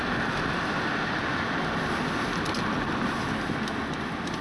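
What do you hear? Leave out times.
Steady road and engine noise of a car being driven, heard from inside the cabin.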